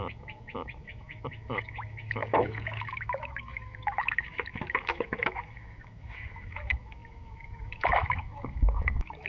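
Water dripping, trickling and splashing from a fine-mesh net shrimp trap as it is handled and lifted out of a pond by someone wading. There are many small drips and ticks, a louder splash about seven and a half seconds in, and a rush of water near the end.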